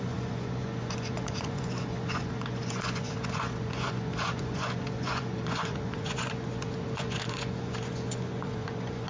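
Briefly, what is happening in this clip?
Hand screwdriver driving the secondary screw into a Deform-nut threaded insert set in an aluminium honeycomb panel.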